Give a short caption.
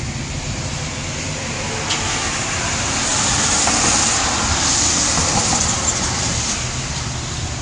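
Road traffic: a vehicle passing by.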